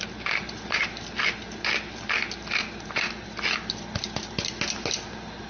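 Hand pepper mill grinding black pepper: a crunchy crackle with each twist, about two a second, quickening near the end and stopping about four and a half seconds in.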